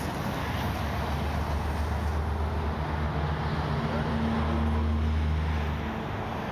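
Steady road traffic noise. One vehicle's engine drone grows louder from about halfway through, then fades near the end.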